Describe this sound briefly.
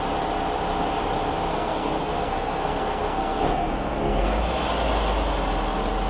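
Motor vehicle engines running in stopped traffic.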